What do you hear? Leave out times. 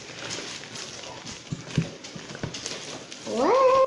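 Packaging being handled: a cardboard shipping box and bubble wrap rustling and crackling with many small clicks.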